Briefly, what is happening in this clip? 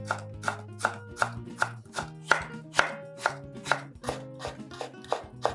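Chef's knife slicing a raw potato and cutting the slices into thin strips, each stroke ending in a sharp knock on a wooden cutting board.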